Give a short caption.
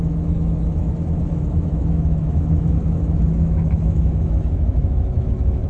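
Class A motorhome driving at road speed, heard inside the cab.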